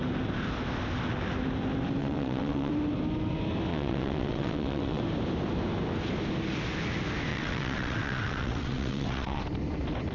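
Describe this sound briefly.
BMW S1000RR inline-four sportbike engine running at road speed, its revs rising in several long pulls and easing off between them, under heavy wind rush on the onboard microphone.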